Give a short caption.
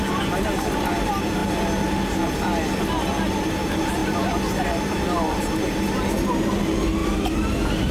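Boeing 737-800's CFM56-7B turbofan engines heard from inside the cabin, spooling up for take-off.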